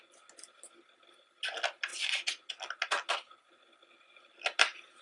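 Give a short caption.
Pages of a thick hardcover photo book being turned by hand.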